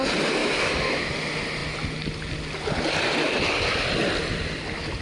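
Small waves of a calm sea washing onto a pebble shore, a steady rush that swells once about two and a half seconds in, with wind gusting on the microphone.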